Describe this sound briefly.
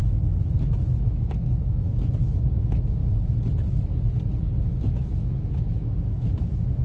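Steady low rumble of a car's tyre and road noise, heard from inside the cabin while driving on a snow-covered road, with faint irregular ticks over it.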